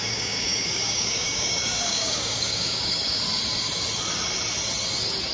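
Steady hiss with a low hum: the background noise of a large indoor hall.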